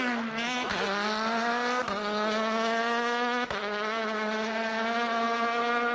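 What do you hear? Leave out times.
Hyundai i20 Coupe WRC rally car's turbocharged 1.6-litre four-cylinder engine accelerating hard.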